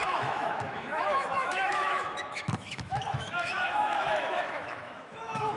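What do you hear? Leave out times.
Live volleyball rally sound in a large, nearly empty hall: repeated sharp hits of the ball off hands and floor, mixed with players' shouts echoing around the arena.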